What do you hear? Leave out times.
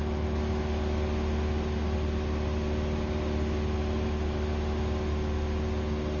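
Cessna 172R's four-cylinder Lycoming engine and propeller running steadily in flight, heard inside the cabin as a constant loud drone with a strong low hum.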